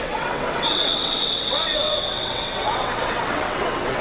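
A faint long whistle blast, one steady high tone about two and a half seconds long, typical of a swim referee's long whistle calling swimmers up onto the starting blocks. Faint distant crowd chatter lies under it.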